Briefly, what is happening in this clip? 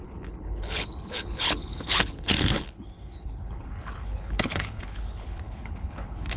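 Sharp knocks and clicks from fitting a rainwater downpipe, in two clusters.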